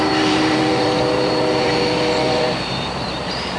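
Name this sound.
passenger train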